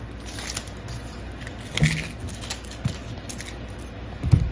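Papery onion skin crackling and rustling as an onion is peeled by hand, with a few light knocks against a bamboo cutting board.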